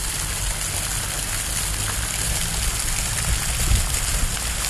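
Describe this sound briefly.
Fountain jets splashing into a pool.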